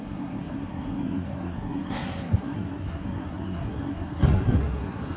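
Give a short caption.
Mack LR garbage truck with a Labrie Automizer body running as it drives slowly up and pulls in.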